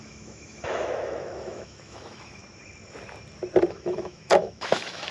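Footsteps and rustling through dry leaves and brush. There is a second-long rustle about a second in, then a quick run of sharp knocks and crunches near the end.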